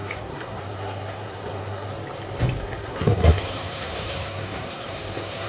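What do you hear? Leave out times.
Meat curry bubbling and spitting in a steaming steel pot on the hob, over a steady low hum.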